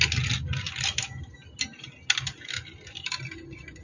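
Small balls clicking and clattering as they roll down a plastic block-built marble run and swirl through its funnels, in irregular bursts of rattling.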